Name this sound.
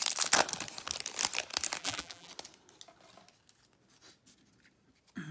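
card pack wrapper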